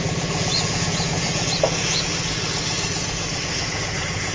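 A faint, steady engine running at a distance, its low hum evenly pulsing. A few faint high chirps come in about a half to two seconds in.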